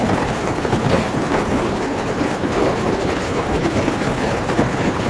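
Steady rain falling, with scattered single drops ticking.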